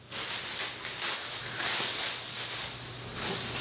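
Clear plastic wrapping crinkling and rustling steadily as it is pulled off a cylindrical air filter.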